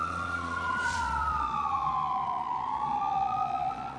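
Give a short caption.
Fire truck siren wailing in slow rising and falling sweeps.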